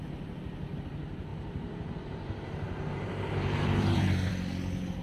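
A dirt-style motorcycle passes by, its engine drone growing louder to a peak about three and a half seconds in and then fading away.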